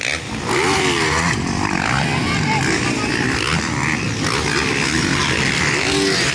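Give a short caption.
Several motocross dirt bikes racing, their engines revving up and falling away again and again.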